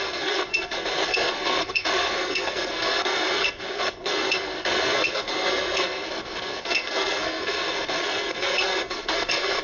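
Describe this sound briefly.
Ghost-hunting 'spirit box' phone app playing steady static through the phone's speaker.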